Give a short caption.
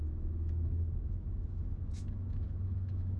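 Steady low rumble of a car's engine and tyres heard from inside the cabin while driving, with a few sharp clicks along the way.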